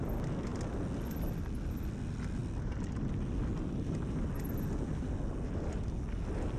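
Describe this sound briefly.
Wind rushing over the microphone of a mountain bike's on-board camera at speed, with the tyres rumbling over the dirt trail and scattered clicks and rattles from the bike.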